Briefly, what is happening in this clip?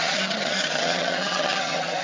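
Several motocross bikes racing, their engines revving up and down and overlapping.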